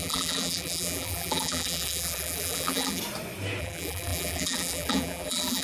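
Metal spoon clinking and scraping against an aluminium ring pudding mould while stirring sugar and water for caramel sauce: a few separate clinks, the loudest near the end.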